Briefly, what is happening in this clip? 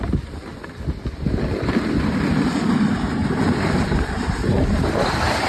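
Wind buffeting the microphone and skis scraping over snow during a downhill run: a loud rushing noise that swells and eases.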